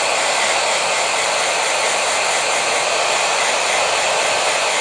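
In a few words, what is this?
hair dryer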